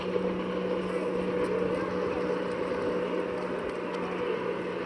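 Steady drone of a motorboat engine out on the lake, an even hum that holds the same pitch throughout.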